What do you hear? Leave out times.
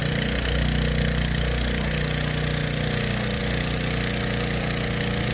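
Agricultural spraying drone's propellers and motors humming steadily in flight, a deep drone whose pitch rises and falls slightly as it manoeuvres.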